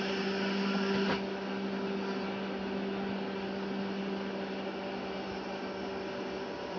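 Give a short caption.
An electric appliance motor running steadily, a low hum under a rushing whir.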